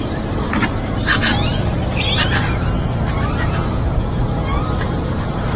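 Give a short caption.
Scattered short bird chirps and calls over quiet outdoor ambience.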